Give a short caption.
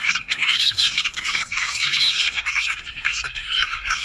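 A flock of yellow-vented bulbuls chattering and calling noisily over one another, many bubbly calls overlapping without a break: a busy bulbul lure call for drawing wild birds in.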